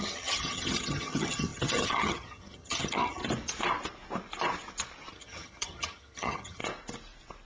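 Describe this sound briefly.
Puppy playing on a hardwood floor: a plastic bottle being batted and knocked about on the boards, with claws scrabbling and clicking.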